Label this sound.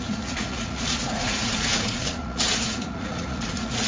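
paper wrapper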